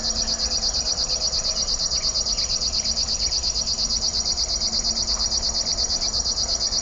00:25 Berlin, Buch, Moorlinse - pond, wetland ambience
Deutschland, 30 May 2022, ~00:00